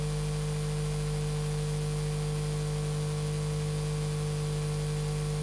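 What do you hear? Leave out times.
A steady, unchanging hum made of a few constant tones, with no other sound.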